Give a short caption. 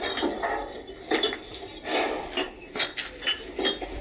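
A jumble of irregular clicks, clinks and knocks, close together throughout, with no steady rhythm.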